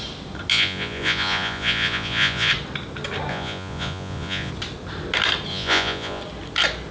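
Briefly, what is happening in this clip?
Small metal washers and nuts clicking and clinking as they are fitted by hand onto the bolts of an air walker's footplate. The clicks come irregularly throughout.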